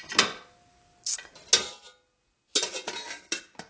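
Metal pressure cooker pot and lid being handled: a series of knocks and clinks, some leaving a short ringing tone, with a brief pause partway through.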